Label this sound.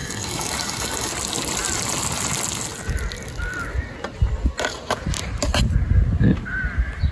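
pouring water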